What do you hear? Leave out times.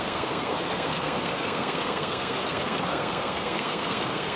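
Steady rain falling: an even hiss with a few sharper drops now and then.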